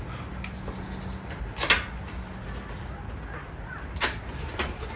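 A few sharp clicks and crackles from foam and plastic packing being pulled off a folding e-bike's handlebar, the loudest about two seconds in.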